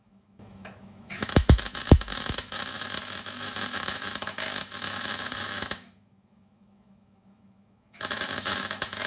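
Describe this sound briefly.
MIG welder running three short welds on a sheet-steel floor panel.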